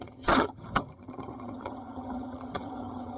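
Knocks and plastic rustling as the phone is set down among bagged frozen food, with a heavier thump about half a second in as the freezer door shuts. Then a steady low hum inside the closed freezer, broken by a couple of sharp clicks near the end.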